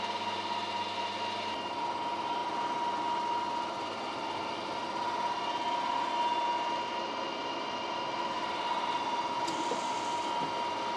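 Metal lathe running with a steady whine while a twist drill in the tailstock chuck is fed into the spinning stainless steel workpiece, drilling a small hole through it.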